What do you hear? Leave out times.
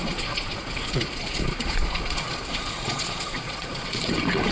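Scuba diver breathing through a regulator underwater.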